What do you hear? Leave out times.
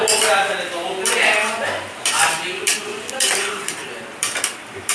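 Flat steel spatula scraping and clanking against the side and bottom of a metal pot as a thick sauce is stirred, in quick irregular strokes with some ringing scrapes.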